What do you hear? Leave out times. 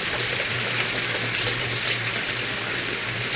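Heavy rain pouring down: a steady, even hiss.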